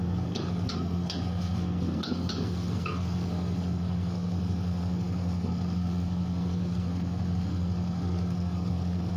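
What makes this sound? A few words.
motor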